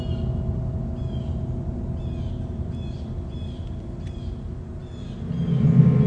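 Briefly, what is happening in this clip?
Small birds chirping in short, repeated calls over a low steady drone that fades.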